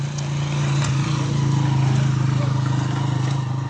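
A small engine running steadily with a low drone, growing a little louder around the middle and easing off near the end.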